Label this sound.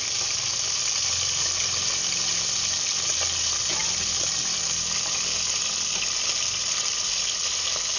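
deep frying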